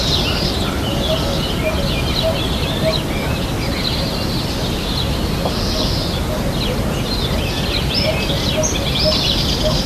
Frigiliana, Málaga, Spanien - Easter Sunday morning in small village in Analucia
TASCAM DR-100mkII with integrated Mics